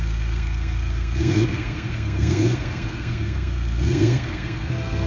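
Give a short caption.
Porsche 964 Turbo 3.3's air-cooled turbocharged flat-six idling, heard close to the tailpipe.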